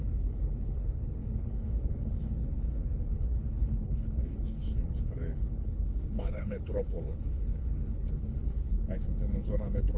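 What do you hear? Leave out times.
Steady low rumble of a car driving along a paved road, heard from inside the cabin: engine and tyre noise.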